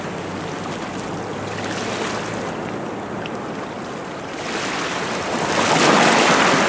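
Baltic Sea waves washing onto a sandy beach: a steady rushing that swells to a louder surge about five and a half seconds in, then fades.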